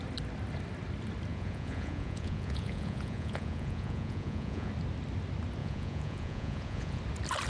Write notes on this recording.
Recording of waves at the beach. This has been done simultaneously on two pairs of microphones: MKH 8020 and DPA 4560. This one is recorded with a pair of Sennheiser MKH 8020, 17cm AB, on Sound Devices MixPre-6 II.